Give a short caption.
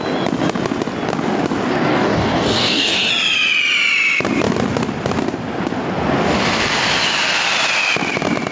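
Fireworks display: a continuous barrage of aerial shells bursting with booms and dense crackling.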